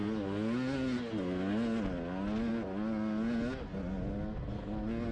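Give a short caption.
Dirt bike engine revving hard.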